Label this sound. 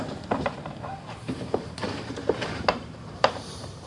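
hand tools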